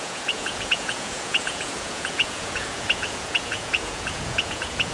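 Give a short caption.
Natural ambience.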